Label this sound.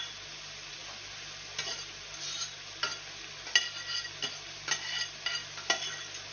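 saucepan scraping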